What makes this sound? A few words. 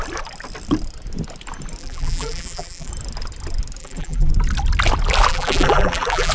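fish splashing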